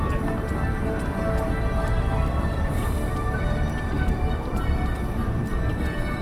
A stroll down State street in front of Macy's
IL, USA, 28 November 2013, 12:00